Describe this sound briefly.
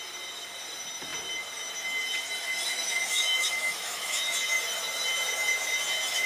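Flexible-shaft rotary grinder whining at high speed as it grinds and smooths the ports of an aluminium motorcycle cylinder head by hand. The high-pitched whine keeps going, dipping in level now and then and breaking off briefly a few times.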